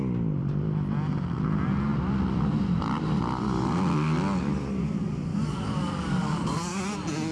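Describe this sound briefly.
Several motocross motorcycles running on a dirt track. Their engines rev hard and ease off over and over, the overlapping pitches rising and falling as the riders accelerate, shift and pass.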